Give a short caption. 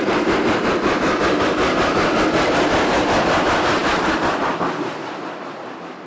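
Borsig Mikado steam locomotive 06 018 working hard with a freight train.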